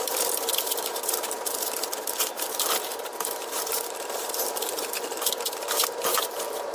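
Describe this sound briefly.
Bonsai scissors snipping leaves and small shoots off a bougainvillea in sped-up footage: a scatter of sharp clicks.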